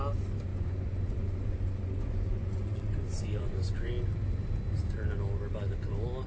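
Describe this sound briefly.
Combine harvester running, heard from inside its cab as a steady low drone.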